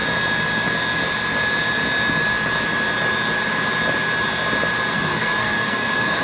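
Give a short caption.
KitchenAid Classic stand mixer motor running steadily with a whine as its beater mixes cookie batter.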